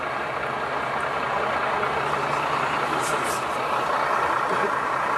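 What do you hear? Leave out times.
MAN TGM 13.290 fire engine's six-cylinder diesel idling steadily.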